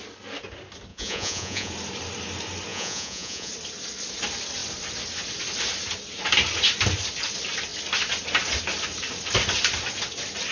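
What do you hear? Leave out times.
Water running into a grooming tub while a dog is bathed.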